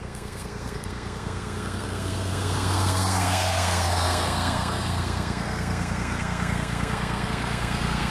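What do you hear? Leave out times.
Traffic passing on a rural road.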